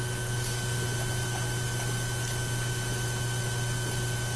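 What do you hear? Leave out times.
Steady low electrical hum with a thin, steady high tone above it, and a few faint ticks.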